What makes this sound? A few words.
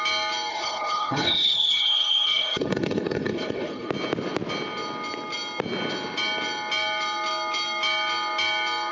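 church bell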